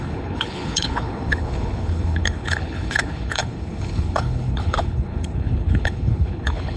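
Small sharp plastic clicks and taps of a camera lens change: lens caps twisted off and on, lenses set down on a stone tabletop, and a lens fitted to the camera body.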